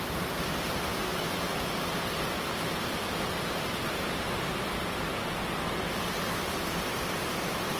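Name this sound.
rain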